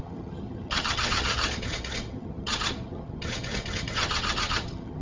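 Camera shutters firing in rapid continuous bursts: a run of fast clicks about a second in, a short run near three seconds, and another longer run around four seconds.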